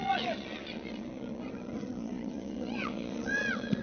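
Shouts and calls from players and onlookers at a youth football match, over a steady low mechanical hum. There is a single sharp knock just before the end.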